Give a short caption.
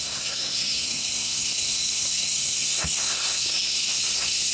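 A steady high-pitched insect drone, slowly growing louder.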